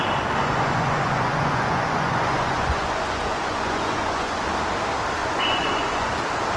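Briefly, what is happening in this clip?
Steady outdoor background hiss.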